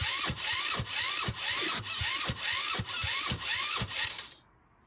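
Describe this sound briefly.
Electric starter cranking a GY6 150cc single-cylinder four-stroke engine that has been primed with starter fluid.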